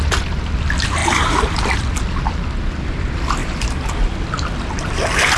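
Steady rush of water pouring through a lake spillway, a dense low rumble with a fainter hiss above it. Scattered small clicks and ticks sit on top.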